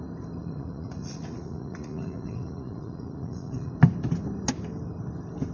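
Steady low rumble of idling traffic and engine heard from inside a car's cabin, with two sharp knocks about half a second apart a little past the middle, the first one loud.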